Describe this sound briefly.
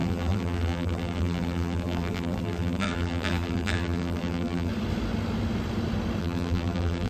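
Steady street-traffic noise with a constant low engine-like hum and rumble, and a few light clicks and ticks scattered through it.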